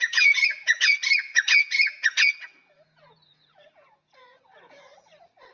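Grey francolin (teetar) giving its loud, rhythmic territorial call, a phrase of sharp notes repeated about three times a second, which stops about two and a half seconds in. After that come only faint, lower, scattered clucking notes.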